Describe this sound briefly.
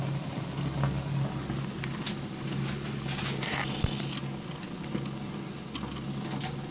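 Leather ankle boot burning in flames, with sparse soft crackling and ticking over a steady low hum.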